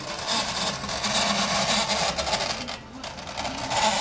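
Spring-driven clockwork motor of a 1949 Marx tin wind-up Dick Tracy squad car running with a steady mechanical whir, dipping briefly about three seconds in.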